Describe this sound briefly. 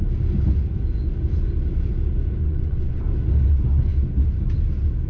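Passenger train running, a loud steady low rumble.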